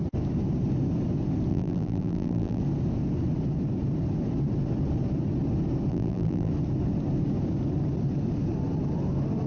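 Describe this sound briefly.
Steady loud roar inside an airliner's cabin: the jet engines and the airflow over the wing during the descent, with the flaps extended.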